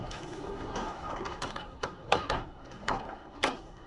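Plastic cafeteria trays clacking against one another as one is pulled from a stack, about six sharp knocks in the second half, two of them louder than the rest.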